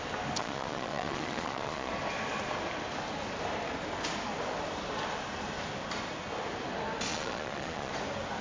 Hoog-Catharijne CS en Leidseveer, Utrecht, Niederlande - entrance "hello city"
the entrance of the shopping mall build in the 1970ies from the main station, recorded next to a plant